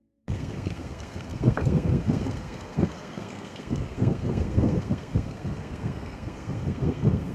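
Wind buffeting the microphone outdoors: a steady rushing with irregular low gusts, starting suddenly about half a second in.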